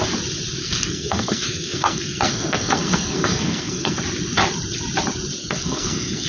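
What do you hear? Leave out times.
Udon noodles and sausage frying softly in a nonstick pan while wooden chopsticks and a wooden spatula toss and stir them, with frequent light clicks and taps of the wood against the pan over the faint sizzle.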